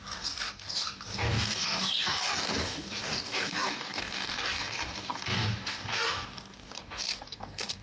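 Close-up chewing and wet mouth noises from someone eating french fries, irregular and noisy, with a few low bumps.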